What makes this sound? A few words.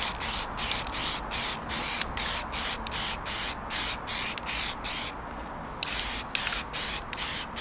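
spray can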